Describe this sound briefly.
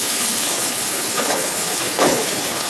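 Shrimp and vegetable skewers sizzling on a hot gas-grill grate as they are laid down.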